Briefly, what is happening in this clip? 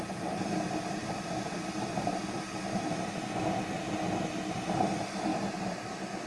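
Large ring gas burner burning under a wok, its blue flame giving a steady rushing noise.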